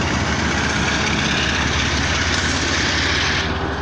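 Two KiwiRail DXC diesel-electric locomotives passing close by under power, with a steady low engine throb under a loud hiss. The hiss drops off sharply near the end as the locomotives go by and the carriages follow.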